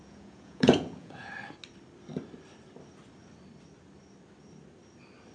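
Screwdriver tip clicking and scraping against the metal gland of a hydraulic lift cylinder as the oil seal is pried out of its groove: a sharp click about half a second in, a brief scrape, then a lighter knock about a second later.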